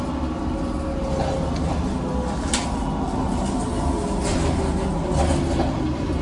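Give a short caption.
Cabin ride noise of a 2004 Neoplan electric trolleybus under way.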